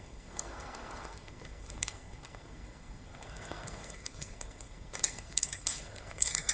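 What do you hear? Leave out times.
Square-1 puzzle being twisted by hand.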